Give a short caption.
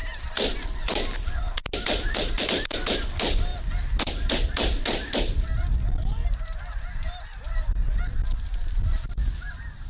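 A large flock of snow geese calling overhead, a dense, unbroken chorus of overlapping honks.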